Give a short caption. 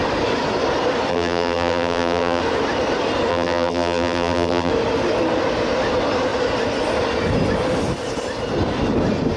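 Union Pacific double-stack container train's cars rolling by: a steady rumble and clatter of wheels on rail, with faint high wheel squeal now and then.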